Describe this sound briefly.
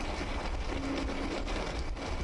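Steady rushing noise with a heavy low rumble: wind buffeting the microphone over a 1400-watt electric steamer that is boiling and venting steam from its outlet.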